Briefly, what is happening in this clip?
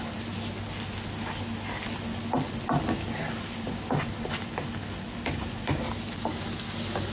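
Finely grated onion and garlic sizzling gently in melted butter in a frying pan while they soften, with a wooden spoon stirring and knocking against the pan in about seven short sharp clicks.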